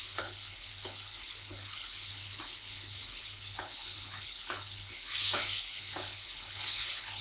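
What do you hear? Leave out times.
Mango pulp sizzling in hot oil with ginger, green chilli and curry leaves in a non-stick pan, while a spatula stirs and scrapes, giving irregular clicks against the pan.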